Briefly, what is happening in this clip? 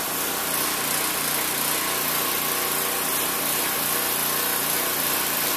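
Gasoline pressure washer's small single-cylinder OHV engine running at a steady speed, with the hiss of the water jet spraying from the wand. The sound starts abruptly and stays even throughout.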